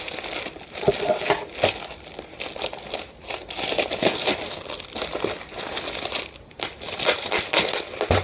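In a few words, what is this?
plastic bag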